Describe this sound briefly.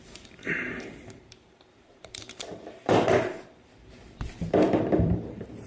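Automatic self-adjusting wire stripper clamping and snapping on a thin red wire, stripping off its insulation: several separate sharp clicks and snaps with softer scraping and handling between them.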